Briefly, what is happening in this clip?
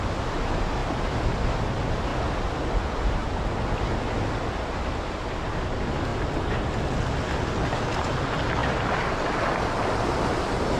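Subaru Crosstrek driving over a gravel riverbed beside a fast-flowing stream.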